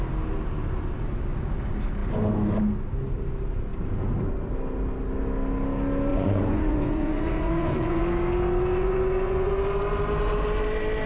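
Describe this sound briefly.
Supercharged 6.2-litre LT4 V8 of a Chevrolet Camaro ZL1 1LE, heard from inside the cabin at full throttle.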